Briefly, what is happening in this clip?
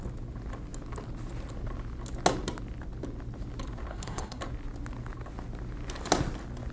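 Small metal parts of a Monroe Model K mechanical calculator clicking and tapping as a bushing is worked by hand into a slot in the frame.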